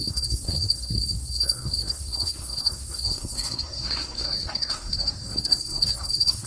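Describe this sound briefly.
Crickets chirping in a rapid, steady pulse.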